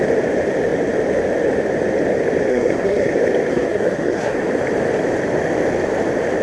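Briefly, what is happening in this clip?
Shallow mountain stream running and gurgling over and around boulders close by, a steady rush of water.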